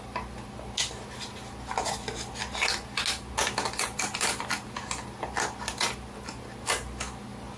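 Foil origami paper crinkling and crackling as it is folded and pinched between the fingers: irregular sharp crackles, thickest about two and a half to four and a half seconds in.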